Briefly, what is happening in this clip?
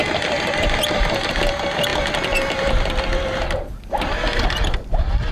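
Electric anchor windlass on a sailboat's bow running, a steady motor whine with the anchor chain clattering link by link over the gypsy.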